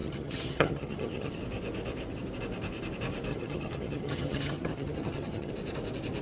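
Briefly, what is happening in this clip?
Pencil lead scratching on paper, shading in a small dark area with short scribbling strokes.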